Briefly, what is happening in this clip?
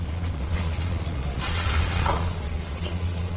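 Rufous-bellied thrush (sabiá-laranjeira) singing two bouts of quick warbled phrases.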